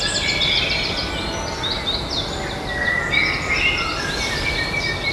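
Several woodland songbirds singing at once: a fast high trill near the start, then scattered chirps and short whistled phrases, over a steady background hiss.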